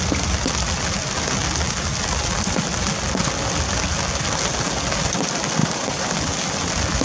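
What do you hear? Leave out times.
Light rain: a steady soft hiss with drops tapping close by at irregular moments.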